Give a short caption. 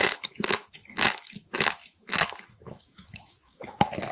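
Close-miked chewing of raw Styela plicata (water sea squirt): a continuous run of quick, sharp, clicking bites and chews, pausing only briefly between mouthfuls.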